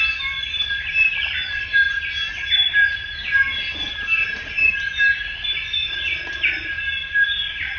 Kennedys Bush, Christchurch, New Zealand - Dawn chorus at Sign of the Bellbird
MKH 34/40 m-s